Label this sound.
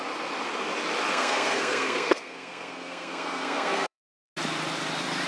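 traffic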